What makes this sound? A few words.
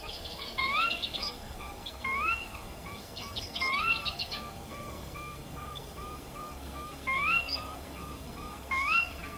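sora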